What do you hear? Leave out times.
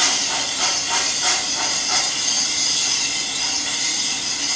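Steam exhaust chuffs with hiss from the sound system of an MTH Climax geared logging locomotive model running on its track.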